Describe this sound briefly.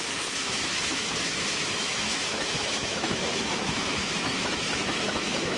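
Two rebuilt Bulleid West Country class Pacific steam locomotives double-heading a passenger train close by, with the coaches' wheels clattering rhythmically over the rail joints as they follow.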